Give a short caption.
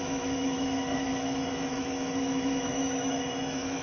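Electric drive motor and gearbox of a 30-litre double sigma-blade kneader mixer running in reverse with the empty blades turning.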